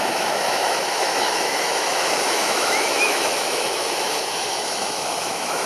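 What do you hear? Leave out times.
Red Bull aerobatic helicopter, an MBB Bo 105, flying its display: a continuous rotor and turbine noise that holds fairly steady in level.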